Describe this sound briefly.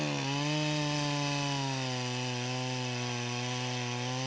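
Rebuilt Jonsered 2172 two-stroke chainsaw idling.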